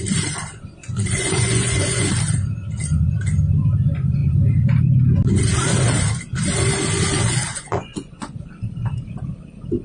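Industrial sewing machine stitching a neckline facing in several spurts, with a steady motor hum, stopping a little over seven seconds in. A few sharp clicks follow near the end as scissors trim the thread.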